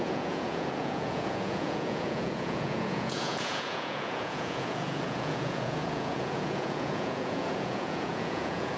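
Go-kart engines running on an indoor track: a loud, steady, echoing drone with no break, and a brief sharper sound about three and a half seconds in.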